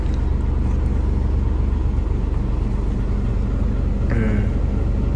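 Truck's diesel engine running steadily, a low even drone heard from inside the cab.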